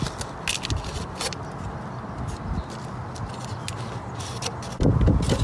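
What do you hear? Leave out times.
Hands pressing and firming potting soil around a rosemary plant in a clear plastic water-jug planter: scattered scratchy rustles and small clicks of soil and plastic.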